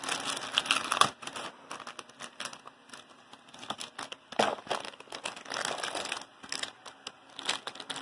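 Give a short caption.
Cellophane shrink-wrap crinkling as a wrapped pack of printed booklets is handled and unwrapped, with scattered clicks and knocks of plastic sprues and the cardboard box being moved.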